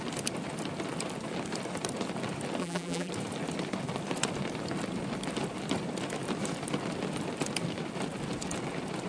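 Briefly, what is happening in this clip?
Steady rain pattering with a log fire crackling in scattered sharp pops.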